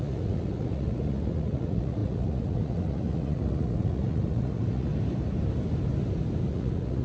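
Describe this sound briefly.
Heavy surf on a storm-roughened sea: waves breaking offshore and washing up the sand, heard as a steady low rumble that swells slightly now and then.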